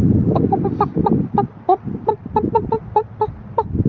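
Young white hens clucking in a rapid run of short calls, about four a second, starting about half a second in; their voices now sound like those of adult hens.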